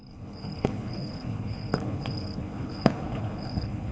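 A cricket chirping in short, evenly spaced trills, about two a second, with a sharp click roughly once a second. The sound fades in at the start.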